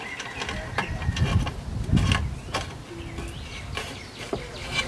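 Scattered small metallic clicks and taps from fitting the washer and wing nut onto the Ryobi 9-inch bandsaw's tabletop mount, with a low handling rumble about a second or two in.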